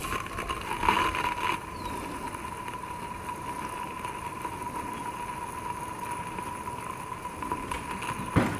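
Aerosol can of B'laster penetrating oil spraying a steady hissing jet with a thin whistle down the injector holes into the cylinders of a diesel tractor engine that has sat for years. The spray starts about half a second in, is briefly louder soon after, and cuts off just before the end.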